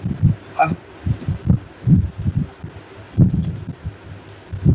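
Computer mouse clicking a few times, with sharp short clicks, over a run of low, irregular thumps several times a second.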